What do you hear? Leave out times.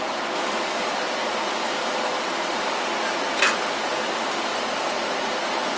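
TIG welding arc hissing steadily while a handle is welded to a steel door, with three sharp pops along the way.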